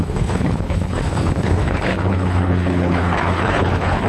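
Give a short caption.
DJI F550 hexacopter's six electric motors and propellers buzzing steadily in flight, heard from a camera on the craft, the hum shifting a little in pitch as the throttle changes, with rushing propeller wash and wind on the microphone.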